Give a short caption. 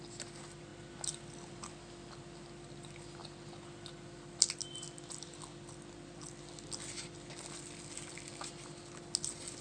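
Close-miked chewing and mouth sounds of a person eating luchi (deep-fried puffed bread), with scattered soft clicks and a crisp tearing of luchi by hand.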